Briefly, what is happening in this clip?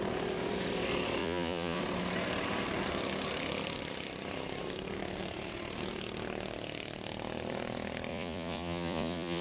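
Several racing ride-on lawn mowers' small engines running together, their pitch rising and falling as the mowers go around the track.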